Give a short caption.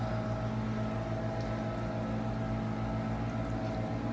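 A small motor running steadily.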